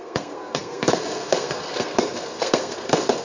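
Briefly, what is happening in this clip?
A Lesli 'Black Caiman' 82-shot compound firework cake firing continuously.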